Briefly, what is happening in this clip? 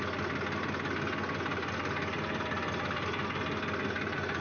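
Massey Ferguson tractor's diesel engine running steadily as the tractor drives along, heard from the driver's seat.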